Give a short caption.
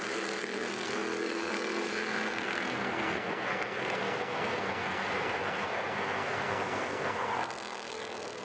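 A field of Bandolero race cars running laps. The drone of their small engines swells and fades as groups of cars go past.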